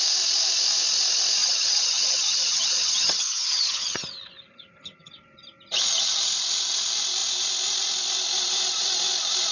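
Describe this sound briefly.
INGCO corded electric drill boring into a welded metal bar, its motor giving a steady high whine.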